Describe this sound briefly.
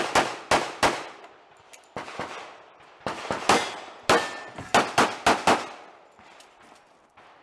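Handgun fired in rapid strings and pairs of shots, each shot with a short echo. A long fast string opens.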